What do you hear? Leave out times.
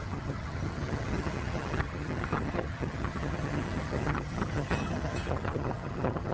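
Heavy wind buffeting the microphone on the roof of a moving Isuzu Elf minibus, over the rumble of the minibus and its tyres on the road.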